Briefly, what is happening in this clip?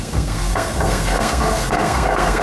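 Soaked urad dal sizzling in hot ghee in a pan while a spatula stirs and scrapes it, the stirring swelling in three spells.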